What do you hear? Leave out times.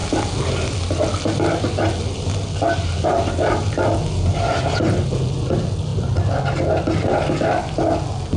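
Wooden spatula stirring and scraping in a nonstick wok of garlic, stock and water over a light sizzle.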